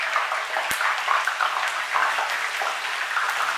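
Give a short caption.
Sliced onions deep-frying in a pan of overheated oil.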